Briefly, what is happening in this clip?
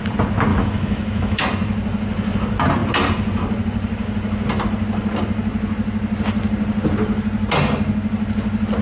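Metal clanks and knocks from a shipping container's rear door latches and locking bars being worked and the doors swung open.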